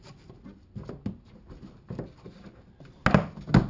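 Soft rustling and light clicks as plastic-coated mesh fabric and a PVC pipe frame are handled on a wooden workbench, then a few loud, sharp knocks about three seconds in.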